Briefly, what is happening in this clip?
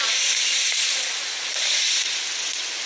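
Giraffe browsing close-up on acacia: rustling foliage with scattered sharp clicks.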